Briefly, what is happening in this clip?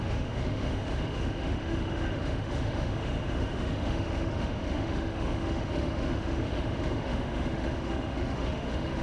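English Electric Class 50 diesel-electric locomotive 50026 Indomitable moving slowly into sidings, its 16-cylinder diesel engine running loud and steady: a deep throb with a constant whine over it.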